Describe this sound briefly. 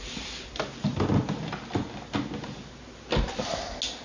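A cardboard shipping case being handled close up: scattered knocks, scrapes and rustles of cardboard.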